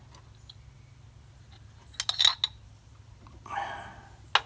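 Metal hand tools clinking: a wrench and locking pliers knocking against each other and the carburetor fittings. There are a few sharp clinks about two seconds in and one more near the end, over a low steady hum.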